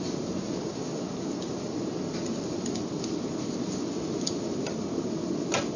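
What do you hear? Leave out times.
Steady rushing room noise from air handling, with a few faint, short clicks from handling the collimator's metal cover.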